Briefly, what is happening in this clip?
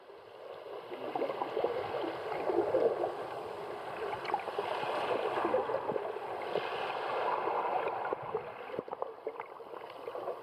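Muffled rushing and gurgling of shallow sea water heard from a camera held underwater, swelling and fading irregularly.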